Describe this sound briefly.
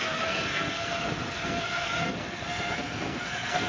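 Boeing 787-8 Dreamliner's jet engines spooling up to take-off power.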